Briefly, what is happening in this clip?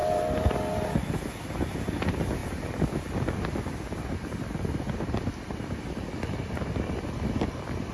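Riding aboard a steam-hauled passenger train at speed: wind buffeting the microphone over the rumble and irregular clatter of the train.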